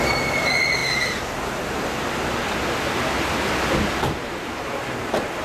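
Steady outdoor street and traffic noise, with a short high squeal near the start and two sharp clicks later on.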